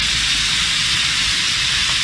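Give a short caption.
Two fillet steaks frying in a camping frying pan over a gas canister stove: a steady sizzling hiss with a low rumble under it.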